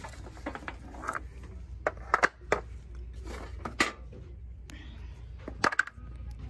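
Boxed decorative signs being handled and pulled off a metal store shelf: a series of sharp knocks and clatters, irregularly spaced, a few of them loud.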